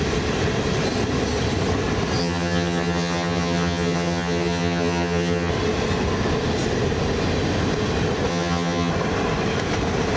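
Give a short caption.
A long CSX freight train's cars, covered hoppers and tank cars, rolling past at speed.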